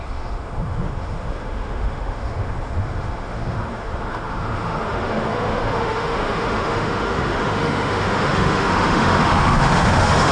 Platania, Crete, a walk
a walk down the narrow street to my hotel